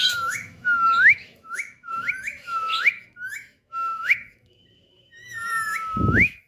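Ringneck parakeet giving a run of about a dozen short whistled notes, each ending in a sharp upward hook, as its head is stroked. A short low thump comes about six and a half seconds in.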